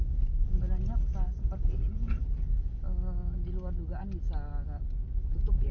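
Steady low rumble inside a car cabin as it drives slowly over a rough dirt road, tyres and engine running together. A person's voice is heard briefly in the middle.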